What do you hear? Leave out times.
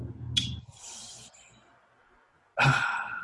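A man sighing and breathing out close to the microphone while thinking.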